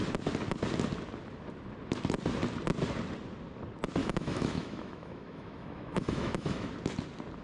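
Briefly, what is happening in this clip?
Fireworks display: aerial shells launching and bursting overhead in a dense, continuous run of sharp bangs and crackle, with a few brief lulls between volleys.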